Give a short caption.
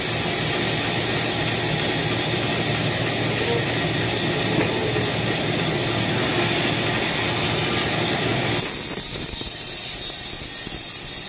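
Log band sawmill running, its band blade sawing through a squared teak log with a steady hissing, rasping noise.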